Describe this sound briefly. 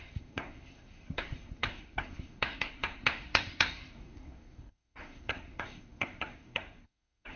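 Chalk tapping and scraping on a chalkboard as a formula is written out.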